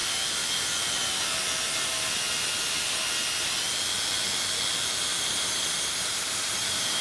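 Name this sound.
angle grinder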